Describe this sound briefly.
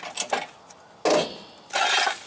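Metal clanks and rattles from a floor jack being pumped and a steel jack stand being worked loose from under the truck. A run of short clatters.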